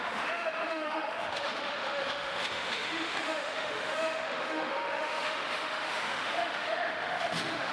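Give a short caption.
Ice hockey play in an indoor rink: skates scraping on the ice as a steady hiss, with sharp clacks of sticks and puck against the boards. Players' shouts, several held calls, are spread through it, with echo from the hall.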